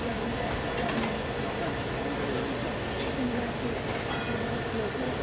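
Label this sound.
machine hum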